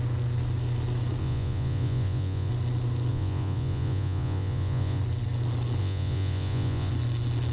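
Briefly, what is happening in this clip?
Kolb Mark III's Rotax 912 UL four-cylinder engine and pusher propeller running steadily in flight, a loud, constant low drone with no change in power.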